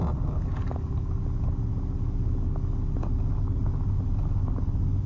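Bass boat motor running steadily, a low rumble with a constant hum. There is a brief handling rustle right at the start.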